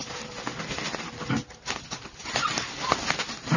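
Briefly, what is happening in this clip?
Plastic packaging crinkling and rustling in irregular crackles as bubble wrap and a black plastic bag are handled and pulled open.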